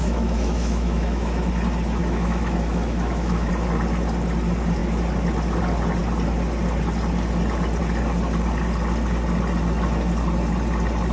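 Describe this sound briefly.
Hydroponic watering pump running with a steady low hum, water flowing into the microgreen trays as the automated irrigation cycle starts up.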